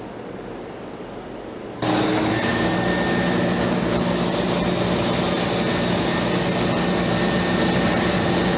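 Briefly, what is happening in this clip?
Table saw cutting dados across an oak plank.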